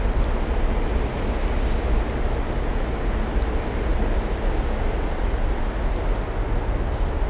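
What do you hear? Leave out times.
Steady rushing noise of wind and blowing snow with a heavy low rumble, with an electric locomotive approaching through it.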